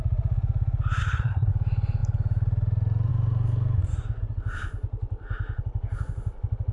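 Motorcycle engine running steadily while riding along, its note easing off about four seconds in. Several short, sharp, higher-pitched sounds come over it in the second half.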